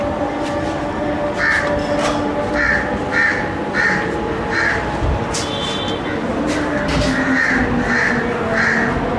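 A crow cawing repeatedly in two runs of about five caws each, with a short pause between, over a steady low hum.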